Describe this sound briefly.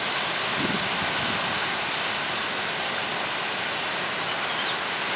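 River whitewater rushing over a weir or rapid, a steady hiss.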